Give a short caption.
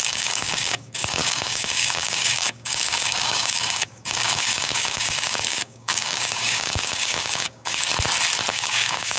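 Electric arc welding with a stick electrode on steel: the arc gives a continuous harsh crackling sizzle.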